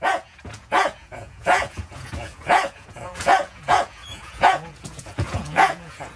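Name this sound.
dog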